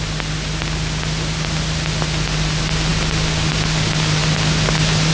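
Soundtrack noise of an old film print: a steady hiss and a low hum, with faint clicks about four times a second.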